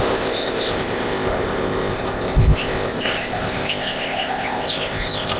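Truck-mounted aerial work platform's engine running with a steady hum, while birds chirp now and then, most around one and a half seconds in and near the end.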